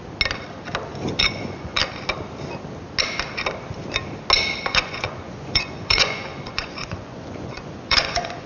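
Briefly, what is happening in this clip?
Steel combination wrenches clinking against each other and against the jam nuts as the jam nuts on a boring mill's gib adjusting screws are tightened, locking the gib adjustment. Irregular sharp metallic clinks, a dozen or so, each with a brief ring.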